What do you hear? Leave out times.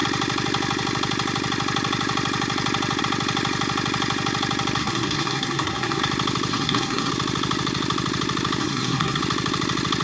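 Mini walk-behind tractor's engine running steadily with a rapid, even chug as it pulls a harrow through a flooded rice paddy.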